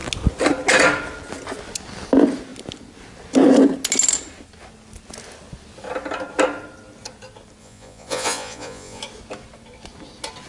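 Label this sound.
ratchet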